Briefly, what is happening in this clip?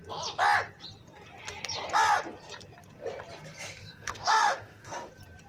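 House crows calling while feeding.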